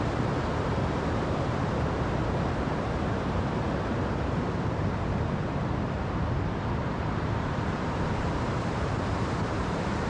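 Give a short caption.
Steady rush of fast-flowing mountain water, even and unbroken.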